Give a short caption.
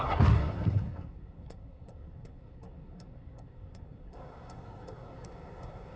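A car collision.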